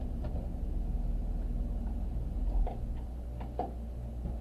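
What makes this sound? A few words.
hum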